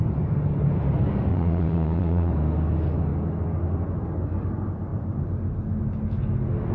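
Steady low mechanical drone of an engine running nearby, with a couple of faint light clicks.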